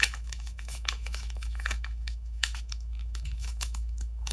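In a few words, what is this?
plastic packaging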